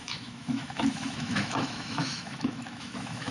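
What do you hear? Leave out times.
Light handling noise: scattered small clicks and taps as small plastic food-colouring bottles are handled at a table.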